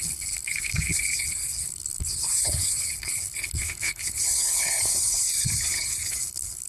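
Drag of a Shimano Stradic CI4 4000 spinning reel buzzing as a big giant trevally strips line. It is a steady high-pitched hiss that cuts off abruptly a little after six and a half seconds in.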